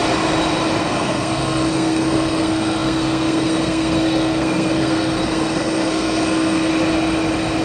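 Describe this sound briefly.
Boeing 767 freighter's twin turbofan jet engines running at taxi power: a steady whine and rush with a low hum.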